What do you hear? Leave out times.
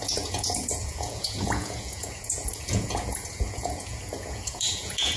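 Panzerotti deep-frying in hot peanut oil in an aluminium pan.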